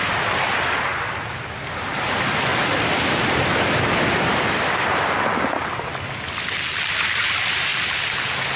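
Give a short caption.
Small ocean waves breaking and washing up a dark pebble beach.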